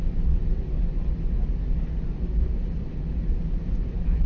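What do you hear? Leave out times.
Airbus A320 cabin noise while taxiing: a steady low rumble from the engines and the rolling aircraft.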